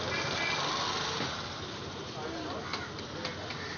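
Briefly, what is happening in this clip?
Steady busy-street noise with background voices.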